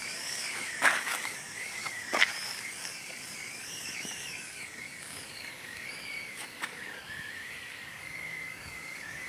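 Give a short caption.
Electric drive motor and gears of a Losi Night Crawler radio-controlled rock crawler whining, the pitch wavering up and down, with a few sharp knocks.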